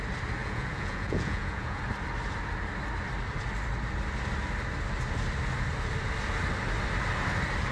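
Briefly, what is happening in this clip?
Steady road and wind noise of a car driving at speed, heard from inside the car.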